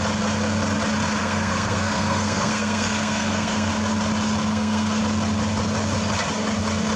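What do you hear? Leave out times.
Diesel engines of heavy earthmoving machines (large crawler excavators and a bulldozer) running steadily, a loud constant drone that holds one pitch throughout.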